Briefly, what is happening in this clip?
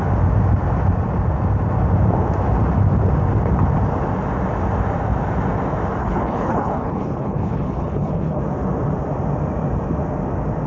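A car driving along a road: steady road and wind noise, a low rumble that swells a little at times.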